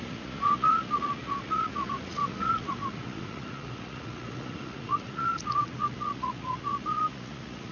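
A person whistling a little tune in two short phrases of quick, hopping notes, with a pause between them.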